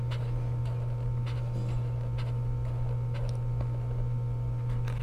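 A marker tip rubbing on paper as a small circle is coloured in, giving faint scratchy strokes about twice a second over a steady low hum.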